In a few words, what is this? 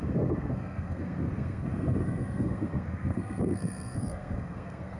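wind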